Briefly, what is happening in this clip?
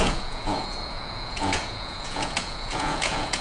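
Irregular metal clicks and clinks of hand tools and parts being worked in a car's engine bay, about eight in all, spaced unevenly, with a faint steady high whine underneath.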